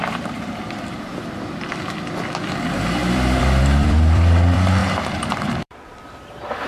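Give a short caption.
Nissan Rogue SUV driving over a gravel driveway, tyres crunching on the stones. Its engine grows louder as it passes close.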